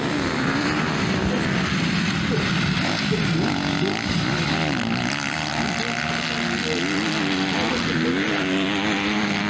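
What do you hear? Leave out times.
MX2-class motocross bikes racing, their engines revving up and down repeatedly as the riders work the throttle through jumps and turns.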